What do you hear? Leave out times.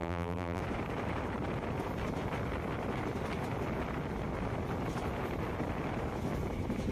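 Indian passenger train coaches running, heard from an open coach door: a steady rush of wind and rail rumble.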